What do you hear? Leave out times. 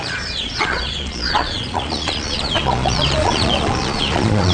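Native (nattu kozhi) chicks peeping without a break.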